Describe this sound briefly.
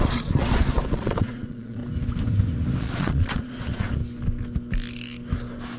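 Irregular knocks and rattles of gear on a fishing kayak, over a steady low hum.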